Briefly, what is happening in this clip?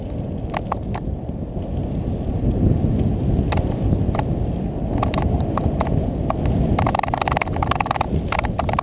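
Mountain bike riding over a rocky dirt singletrack: a steady rush of wind and rolling noise on the camera microphone.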